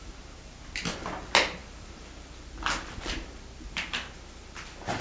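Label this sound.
footsteps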